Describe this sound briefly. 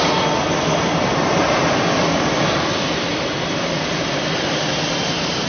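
Aircraft engine noise from a plane flying at an airshow.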